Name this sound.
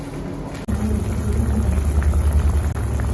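boiling pot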